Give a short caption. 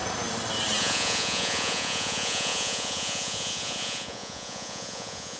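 YM3000 grass chopper running on its small engine, loud shredding as cassava stems and leaves are fed into the cutter.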